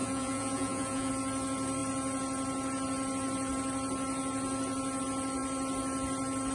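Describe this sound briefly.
Steady electrical hum made of several held tones that never change.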